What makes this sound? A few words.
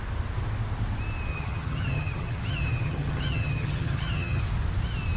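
bird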